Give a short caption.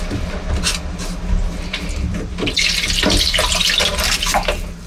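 Hands unscrewing threaded plastic hose fittings from a boat's 12 V live well/washdown pump, with scattered clicks and knocks.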